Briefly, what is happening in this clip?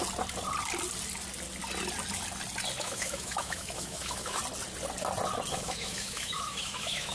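Water trickling and splashing as cleaned pearl spot fish are washed by hand, with a few sharp knocks.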